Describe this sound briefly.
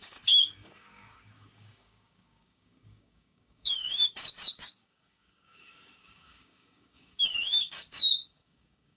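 Orange-headed thrush (anis merah) singing.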